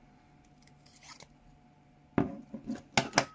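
Handheld metal embossing pliers being squeezed shut on a paper disc and released. There is a near-silent squeeze, then a quick run of sharp clicks and clacks about two seconds in, as the handles spring open and the embossed disc comes free.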